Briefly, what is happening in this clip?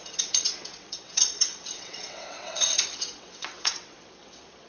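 A ring of metal measuring spoons jangling and clinking in short spells while cumin is scooped from a spice jar.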